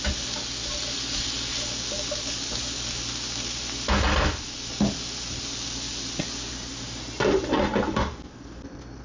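Broccoli sizzling in a nonstick skillet with the burner just turned off, as a spatula stirs and scrapes it. There is a loud clatter of spatula and pan about four seconds in, and more clatter near the end as the spatula is set down and the glass lid goes on, after which the sizzle goes quieter.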